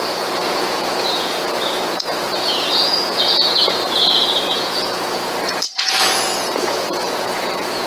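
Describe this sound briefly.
Small birds chirping over a steady outdoor hiss.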